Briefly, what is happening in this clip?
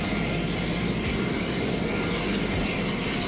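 F-16 Fighting Falcon jet engines running at taxi power: a steady, loud rush with a thin constant whine.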